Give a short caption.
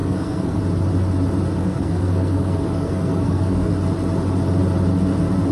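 Swearingen Metroliner's Garrett TPE331 turboprop engines running at taxi power, heard inside the cabin.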